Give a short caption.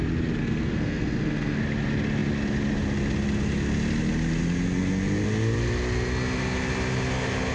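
Ramphos amphibious trike's engine and pusher propeller running on the water.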